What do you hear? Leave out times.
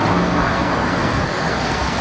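Freshly restored Lionel Standard Gauge 318 toy locomotive running on its track, pulling passenger cars: a steady rumble of the motor and metal wheels on the rails.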